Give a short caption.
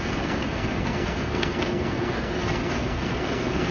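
Empty coal hopper cars of a freight train rolling past on a curve: a steady rumble and clatter of wheels on rail.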